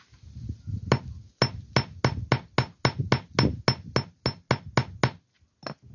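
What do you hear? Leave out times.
Claw hammer hammering a rusty metal doorknob rod against stone paving to straighten its crooked end.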